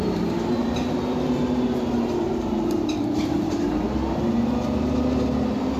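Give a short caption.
Irisbus Citelis 18 articulated city bus with its Iveco Cursor 8 natural-gas engine idling at a standstill.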